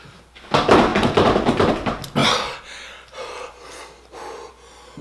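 A man breathing hard through his mouth and blowing out air through pursed lips, a loud burst of breaths about half a second in, then softer puffs, reacting to the burn of very spicy fried chicken.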